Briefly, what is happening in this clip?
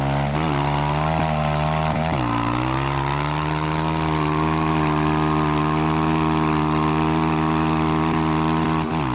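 Honda CRF230F's air-cooled single-cylinder four-stroke engine held at high revs through a burnout, the rear tyre spinning on pavement to burn off the old Dunlop. The revs dip briefly a few times.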